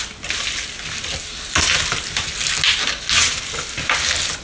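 A hand squishing and kneading seasoned raw ground sausage meat in a disposable aluminium foil pan: an irregular wet squelching, with a few sharper squishes through the middle.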